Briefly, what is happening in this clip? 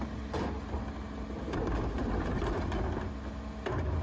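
Rear-loader garbage truck idling while plastic wheeled carts are tipped by hand into its hopper, with sharp knocks as the carts bang against the hopper edge.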